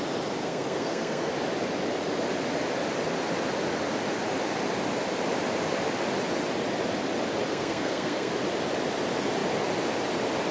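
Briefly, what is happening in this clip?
Glacial meltwater river rushing steadily.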